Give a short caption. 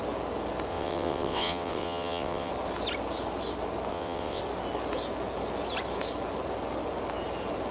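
Steady outdoor microphone hiss with a thin high whine, and faint, short, high bird chirps scattered throughout. A few sharp clicks break through.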